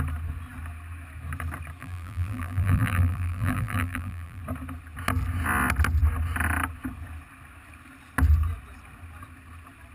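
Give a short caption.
Farr 40 racing sailboat under way: surges of low rumbling noise from wind and water, broken by several sharp knocks.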